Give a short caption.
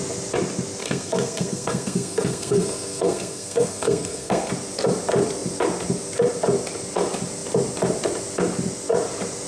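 Buckwheat soba dough being kneaded by hand in a kneading bowl, in chrysanthemum kneading (kiku-neri).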